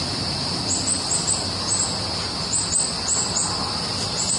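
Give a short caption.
A steady high insect drone.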